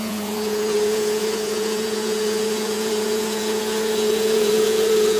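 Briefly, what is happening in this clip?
Electric kitchen blender motor running at full speed, churning mango, condensed milk and yogurt into a puree.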